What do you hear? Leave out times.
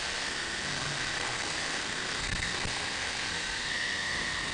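Big-block Chevrolet V8 of a dirt modified race car running hard under racing load, heard from an onboard camera in the car. Loud and steady throughout, with little rise or fall in pitch.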